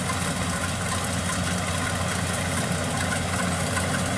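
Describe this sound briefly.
Kubota DC-95 rice combine harvester running steadily as it cuts and threshes rice: a constant engine drone with a broad mechanical rush, growing gradually louder.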